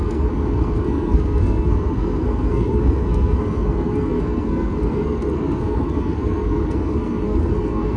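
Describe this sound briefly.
Steady low rumble of engine and airflow noise inside the cabin of a Boeing 737 MAX 8 with CFM LEAP-1B turbofans.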